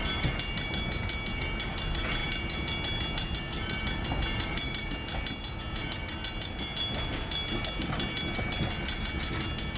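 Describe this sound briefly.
Grade-crossing bell ringing in rapid, even strokes as passenger coaches roll past on the rails.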